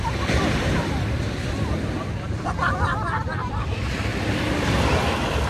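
Small sea waves washing up onto a sandy beach, with wind buffeting the microphone as a steady low rumble. A brief distant voice, a shout or cry, rises over it about two and a half seconds in.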